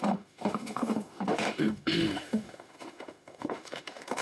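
A small white cardboard box being handled: scrapes and rustles with a few sharp knocks and taps of the cardboard. The loudest knocks come about one and a half seconds in and near the end.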